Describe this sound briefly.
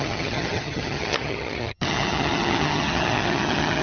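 Wind gusting across the microphone over the steady wash of surf on the beach below, a continuous rushing noise.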